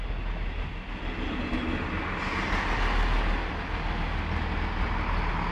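Class 158 diesel multiple unit passing close by over a level crossing: a steady, loud rumble.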